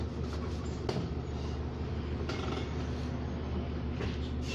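Inside the cabin of a 2007 New Flyer D40LFR diesel city bus: a steady low drone from the running bus, with a few light knocks and rattles. The low engine note shifts near the end.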